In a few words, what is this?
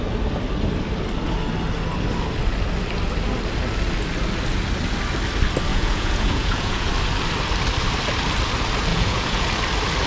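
fountain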